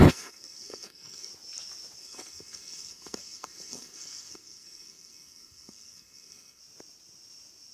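Steady high-pitched chirring of insects, with one loud thump just after the start and scattered light taps and clicks over the next few seconds.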